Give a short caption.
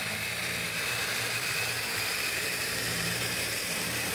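Model BB305 diesel locomotive running on the layout, a steady engine-like hum with the motor's whir and a faint hiss above it.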